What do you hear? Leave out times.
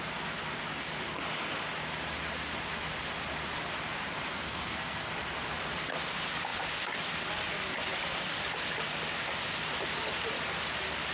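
Aquarium air pump humming steadily while its air stones bubble in a bucket of water and worm castings, aerating the compost tea, with a few sharp knocks and clicks of handling.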